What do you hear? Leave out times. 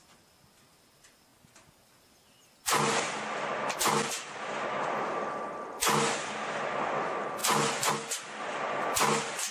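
PTR-91 roller-delayed blowback rifle in 7.62×51 (.308) firing a rapid string of semi-automatic shots in a magazine dump.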